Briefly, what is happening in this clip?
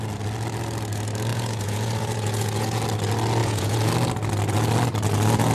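Supercharged 521-cubic-inch BAE Hemi on methanol in a drag-racing Holden VT Commodore.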